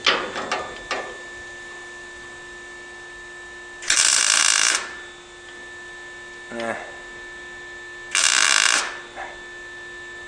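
Two tack welds, each a burst of welding noise about a second long, some four seconds apart: a steel nut being tacked onto the sheet-metal hood side panel. A steady faint hum runs underneath.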